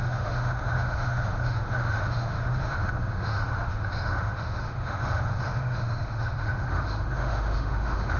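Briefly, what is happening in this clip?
Steady drone of a semi-truck's diesel engine and road rumble heard from inside the cab at highway speed.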